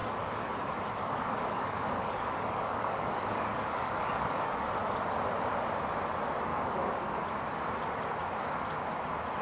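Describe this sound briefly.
Steady outdoor background noise with faint, short bird chirps scattered through it.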